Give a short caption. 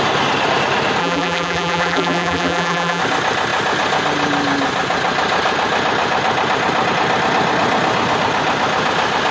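Thwaites Tusker digger's engine running steadily while the backhoe arm is worked, its note shifting a little a few times.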